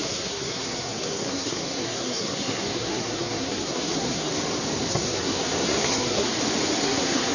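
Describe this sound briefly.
Ocean surf breaking over a rocky shore: a continuous rush of crashing and foaming water.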